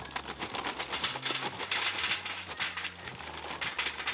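Charcoal briquettes poured from a paper bag into a metal chimney starter, a continuous clatter of many small hard lumps hitting each other and the metal can.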